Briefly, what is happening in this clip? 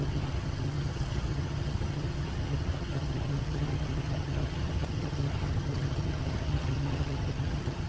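Steady low rumble of a vehicle driving at highway speed: tyre and engine noise heard from inside the cabin.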